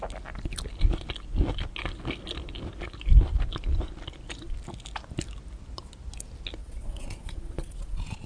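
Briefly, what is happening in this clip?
Pomelo segments bitten and chewed close to the microphone: steady crunching chewing full of sharp little mouth clicks and smacks.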